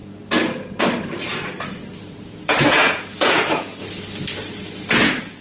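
Metal clanks and clatters of a gas oven's door and a baking tray as the tray is taken out of the oven. There are several separate knocks, with the loudest, sharpest bang near the end.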